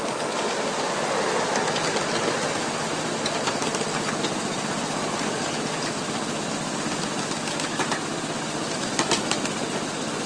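Ride-on miniature railway train running along its track: a steady rumble of steel wheels on the rails, with a couple of sharp clicks about seven and a half and eight and a half seconds in.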